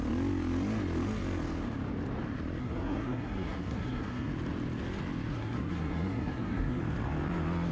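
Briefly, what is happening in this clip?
Motocross dirt bike engine revving hard and easing off over and over as the bike is ridden around the track, its pitch climbing and dropping with each throttle change.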